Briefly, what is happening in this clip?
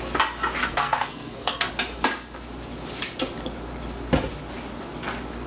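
Clinks and knocks of a stand mixer's stainless steel bowl and flat beater being handled, the mixer just switched off to check the pudding.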